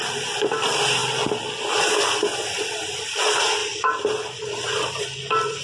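A wooden spoon stirs and scrapes a thick spinach-and-potato curry in a metal pot, with irregular knocks of the spoon against the pot, about one a second. Under it the oily curry sizzles lightly on the heat.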